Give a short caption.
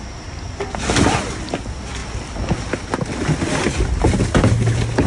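Someone climbing into a dumpster.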